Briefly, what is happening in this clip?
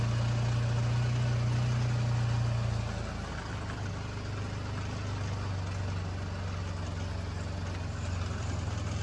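Side-by-side utility vehicle's engine running at a low, steady speed.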